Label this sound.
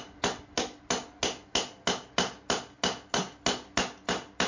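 smashing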